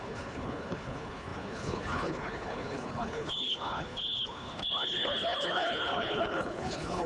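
Referee's whistle: two short blasts, then one long blast that falls slightly in pitch. Spectators chatter throughout.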